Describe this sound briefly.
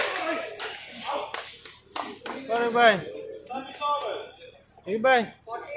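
Badminton doubles rally: sharp cracks of racket strings striking the shuttlecock again and again.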